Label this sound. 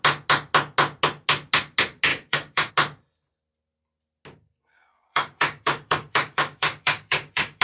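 hammer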